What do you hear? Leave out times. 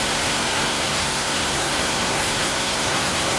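Korean Launch Vehicle 7-ton-class liquid-propellant rocket engine (kerosene and liquid oxygen) at full steady firing in a hot-fire test: a very loud, even rushing noise that holds without change, strongest in the upper range.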